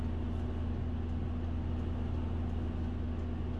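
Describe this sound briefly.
Mitsubishi Fuso Aerostar city bus (2PG-MP38FK) heard from inside the cabin, its diesel engine running at low speed with a steady low hum.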